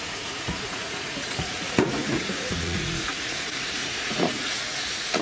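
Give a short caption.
Pork belly slices and freshly added miso-based sauce sizzling in a nonstick frying pan as the meat is stirred and turned with chopsticks. The sizzle is steady.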